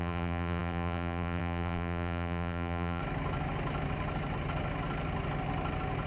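A vehicle engine idling steadily, a low even hum with a fine regular pulse.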